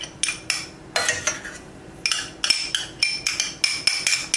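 Metal teaspoon clinking and scraping against a small glass bowl as yellow mustard is scraped out of it into a saucepan. It makes a quick, irregular string of light ringing clinks.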